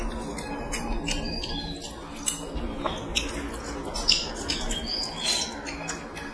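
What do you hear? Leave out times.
Close-up eating sounds from two people eating rice and curry by hand: wet chewing and mouth smacks giving many short irregular clicks, with fingers squishing and mixing rice on steel plates.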